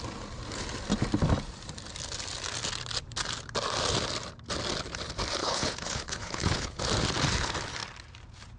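Crumpled packing paper crackling and rustling as an item is unwrapped from it, with a few louder knocks about a second in; the crackling dies down near the end.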